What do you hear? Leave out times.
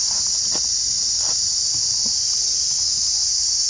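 Loud, steady, high-pitched buzzing of an insect chorus that runs without a break, with faint scattered ticks and rustles underneath.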